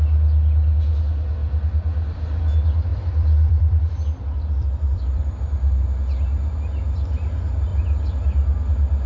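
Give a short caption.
Diesel locomotive approaching a grade crossing, its engine a steady low rumble.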